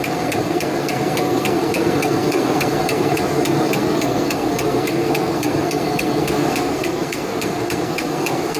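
Palomar Icon 2940 fractional (Er:YAG) laser handpiece firing during calibration, a regular train of sharp clicking pulses at about three a second over the machine's steady hum.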